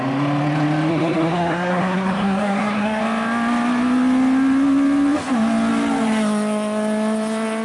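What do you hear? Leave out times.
Citroën C2 R2 rally car's four-cylinder engine at full throttle.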